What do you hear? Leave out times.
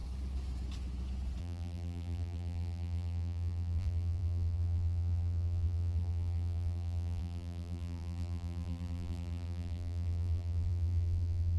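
1962 Chevrolet C10 pickup's engine idling steadily.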